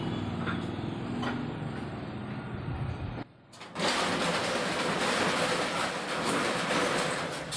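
Low shop background noise, then after a brief drop a metal roller shutter is pulled down with a loud rattle for about four seconds, fading away near the end as the shop goes dark.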